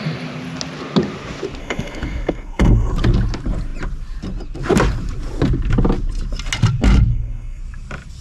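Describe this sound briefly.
A string of knocks and thumps on a bass boat's deck while a hooked fish is being landed, as the landing net and the angler's feet bump the deck.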